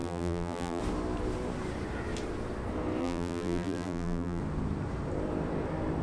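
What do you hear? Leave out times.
Motorcycle engine running steadily, its pitch shifting slightly up and down.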